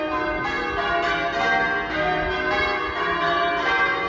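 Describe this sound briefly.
Church bells ringing, a steady run of overlapping strikes in the manner of English change ringing.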